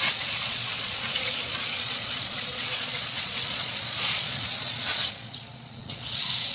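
Aerosol can of brake cleaner spraying in one long steady hiss onto the brake caliper bracket and disc, stopping suddenly about five seconds in. A shorter, fainter spray follows, then a sharp click near the end.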